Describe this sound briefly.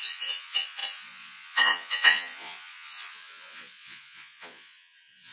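Minced meat and onion sizzling in a frying pan as chopped tomato is scraped off a plate into it and stirred in with a wooden spatula.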